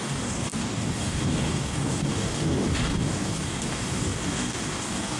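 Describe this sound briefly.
Thunder rolling and rumbling low in several long swells over steady rain.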